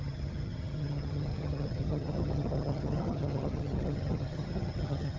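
An engine running steadily: a continuous low rumble with a faint steady high whine above it.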